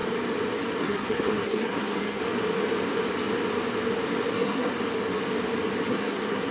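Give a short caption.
Steady background noise: an even hiss with a low hum, unchanging throughout, with no distinct pencil strokes standing out.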